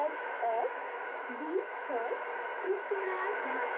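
Shortwave AM broadcast on 5845 kHz of a voice speaking in Bengali, played through a Yaesu FRG-100 communications receiver: thin audio cut off above and below, over a steady hiss with faint steady whistling tones.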